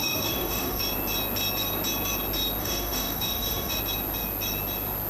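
A rapid string of short, high tinkling clinks, about four a second, each ringing at the same few pitches, like small bells jingling. They stop near the end, over a steady hiss.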